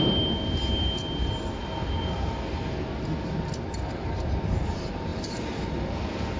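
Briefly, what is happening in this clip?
Wires and a plastic connector being pushed through an electric scooter's hollow metal stem tube, with scattered light clicks and scrapes over a steady low rumble.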